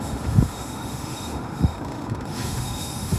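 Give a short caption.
Steady rushing wind noise on the microphone.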